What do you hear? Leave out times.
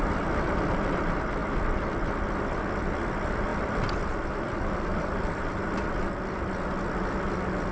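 Lyric Graffiti e-bike's hub motor whining in a steady tone over road and wind noise.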